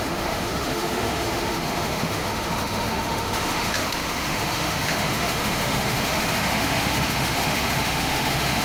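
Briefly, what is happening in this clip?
Audi five-cylinder engine idling steadily.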